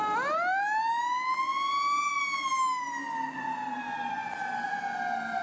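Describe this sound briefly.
Fire truck sirens wailing in long rising and falling sweeps.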